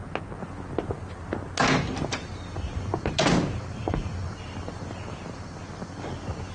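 A door banging shut: two loud bangs about a second and a half apart, with a few lighter knocks and clicks around them.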